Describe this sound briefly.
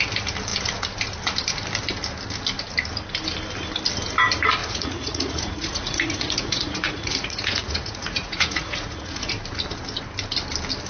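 Bread rolls deep-frying in hot ghee in a kadhai: steady sizzling with many irregular sharp crackles and pops.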